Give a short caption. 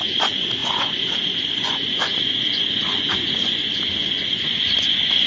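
Night insects, crickets, trilling steadily in a high, even band, with faint scattered clicks.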